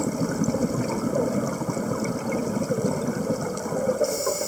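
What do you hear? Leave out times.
Scuba regulator breathing heard underwater.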